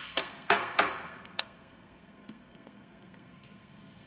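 Four quick mallet blows in about a second, each with a short metallic ring, then a lighter tap: a radial bearing being tapped down to seat on the spindle's bearing stack.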